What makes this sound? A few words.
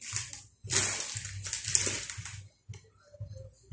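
packaging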